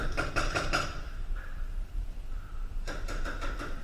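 Paintball markers firing in two rapid bursts of about five or six pops each, one at the start and one near the end.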